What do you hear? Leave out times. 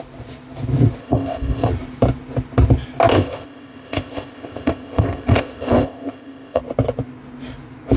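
Small screwdriver prying at the plastic housing of a CAS3 key-control module: irregular sharp clicks and scrapes as the tip works along the seam and the case latches give, with a few louder snaps.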